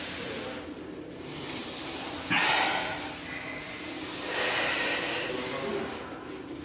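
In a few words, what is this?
breathing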